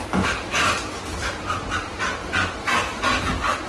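An American bully dog panting in short breathy puffs, about two a second.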